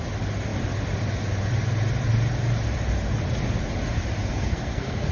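Sea waves washing over and around coastal rocks, with a steady low engine-like rumble underneath that swells about one and a half seconds in.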